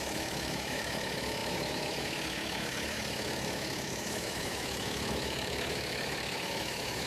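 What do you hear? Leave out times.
Woodland Mills TF68 PRO PTO-driven wood chipper chipping a 5-inch poplar log: a steady, even noise of the flywheel knives cutting the wood and chips blowing out of the discharge chute. The tractor engine runs underneath it, driving the PTO under load.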